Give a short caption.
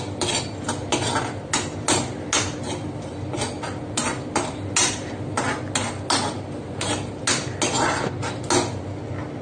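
A spatula scraping and knocking against a metal kadhai as chopped almonds are stirred and roasted in a little oil.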